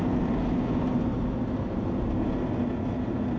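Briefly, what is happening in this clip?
Tarabita cable car running along its steel cable: a steady mechanical hum over a rough low rumble.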